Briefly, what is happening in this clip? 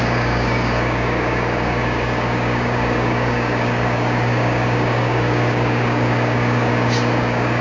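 Engine lathe running under power while a parting tool is fed into spinning metal round stock: a steady motor hum and machine noise.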